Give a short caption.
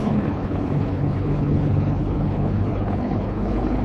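Cabin sound of a Güleryüz Cobra GM 220-LE city bus under way, its Cummins diesel engine and Allison automatic gearbox running with a steady low hum.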